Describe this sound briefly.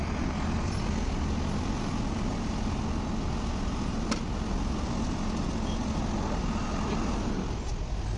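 A heavy vehicle's engine running steadily amid road traffic noise.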